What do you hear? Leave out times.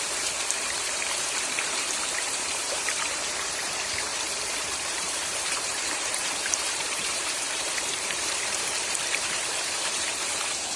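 Muddy floodwater rushing fast across an overtopped road and through roadside bushes: a steady, churning rush of water.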